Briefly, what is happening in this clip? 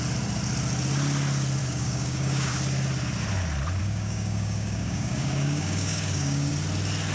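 Ford 6.7 Powerstroke diesel pickup.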